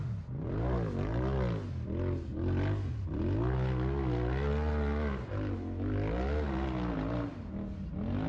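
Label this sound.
UTV engine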